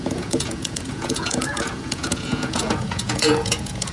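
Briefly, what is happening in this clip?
Wood fire crackling inside a small steel box stove: faint, irregular sharp snaps and ticks throughout.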